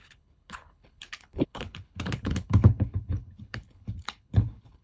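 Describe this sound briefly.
A plastic bottle of liquid handled on a table: scattered clicks and knocks.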